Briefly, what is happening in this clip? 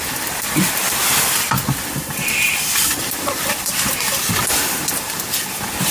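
Open wood fire under a cooking pot crackling, with scattered sharp pops and clicks.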